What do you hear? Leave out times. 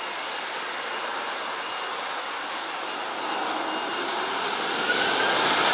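Boeing 737-800's two CFM56-7B turbofan engines at take-off thrust during the take-off roll.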